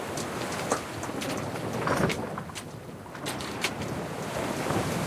Sailing Ambience - Low Wind
Soundscape recording during a sailing trip. In this example, the wind was low so the sail was rarely full and instead flops lazily from side to side. This was the focus of this recording but of course a range of other sounds - waves, creaks, clanks - are heard also.
This was recorded using a Rode NT4 (in a Rycote WS4 blimp) into a Sony PCMD50 in 2007. I was lying on my back with my head against the mainmast and the microphone pointing up in the direction of the mainmast to try and capture the left-right movement of the sail's boom in the stereo image.
The boat's name is Rún na Mara which translates from Irish to 'Secret of the Sea'. The recording was made somewhere along the west coast of Scotland.
boat, rigging, sea